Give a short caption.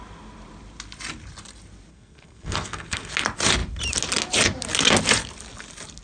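Clear slime with foam beads mixed in, stretched, folded and squeezed by hand: irregular wet crackles and pops of trapped air.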